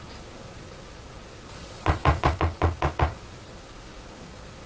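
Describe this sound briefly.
Hard knocks of a kitchen utensil against a bowl of melted chocolate.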